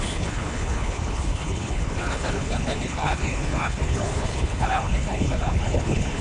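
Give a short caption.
Outdoor city street ambience.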